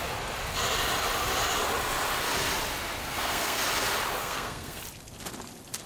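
Garden hose spray nozzle spraying water onto a truck's side panel, a steady hiss that shifts slightly about half a second in and dies away near the end as the spray stops.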